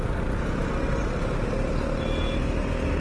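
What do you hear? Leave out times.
Yamaha MT-15's 155 cc single-cylinder engine running as the bike accelerates slowly through traffic, under a steady low rumble.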